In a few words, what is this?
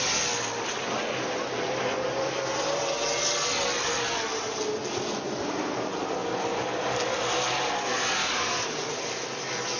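race car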